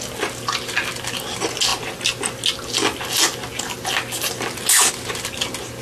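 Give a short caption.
Close-miked mukbang eating: wet smacking, sucking and chewing as a sauce-soaked piece of seafood boil is bitten and eaten by hand.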